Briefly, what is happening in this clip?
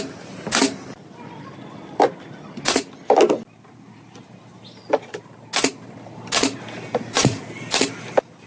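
Pneumatic brad nailer firing brads into a pine trim strip.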